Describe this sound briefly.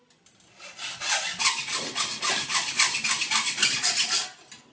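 Hacksaw cutting through slotted metal cable tray clamped in a vise.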